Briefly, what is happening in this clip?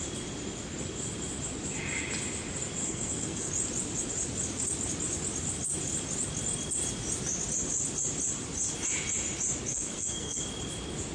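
Crickets and other night insects chirping in fast, high pulses, over a low, steady rush of background noise.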